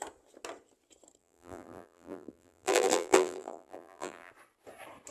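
Things being shifted and handled by hand: scattered knocks and rustling, with a louder rustling burst about three seconds in.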